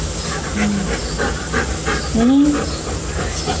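Golden retriever panting in a quick, even rhythm. A little over halfway through comes a short vocal sound that rises and then falls in pitch, the loudest moment.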